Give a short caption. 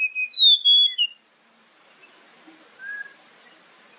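Oriental magpie-robin singing.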